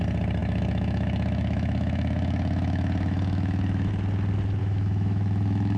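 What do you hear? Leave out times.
Motorcycle engine and exhaust running steadily at a low cruising speed, heard close up from beside the rear wheel and exhaust, with slight rises and falls in pitch as the throttle changes.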